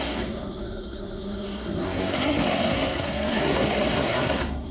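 Industrial sewing machine stitching a seam in one run of about two and a half seconds, starting about one and a half seconds in and stopping suddenly near the end, with a single click shortly after the start.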